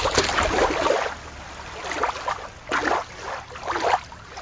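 Shallow water splashing and lapping, loudest in the first second, then quieter watery swishes about once a second.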